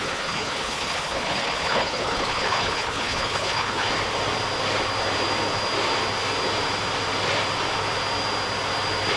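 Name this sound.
vacuum cleaner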